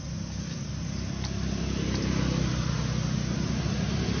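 A motor vehicle's engine running steadily in the background as a low rumble, growing a little louder about one and a half seconds in, over a steady hiss.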